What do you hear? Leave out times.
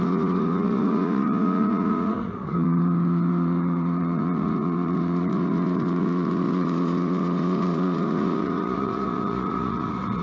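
Car engine under hard acceleration on a track lap.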